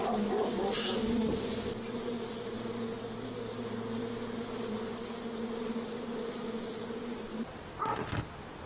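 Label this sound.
honeybee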